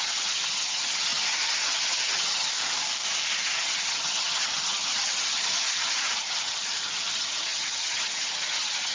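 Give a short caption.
Chili spice paste frying in oil in a wok: a steady sizzling hiss as the paste is stirred and spread with a spatula.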